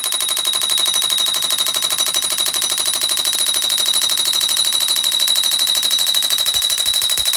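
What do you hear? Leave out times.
Geoprobe direct-push drill rig's percussion hammer driving rods into the ground.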